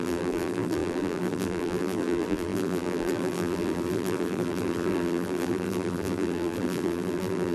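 A machine running steadily, with faint irregular clicks over the hum.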